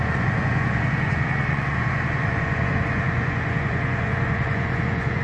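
Large crawler crane's diesel engine running steadily during a heavy lift, a low rumble with a thin steady whine above it.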